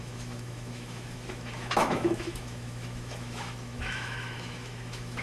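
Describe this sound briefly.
A metal spoon clinking and knocking against glass jars and an enamel flour pot as sourdough starter is fed with flour, heard as scattered sharp clinks over a steady low hum.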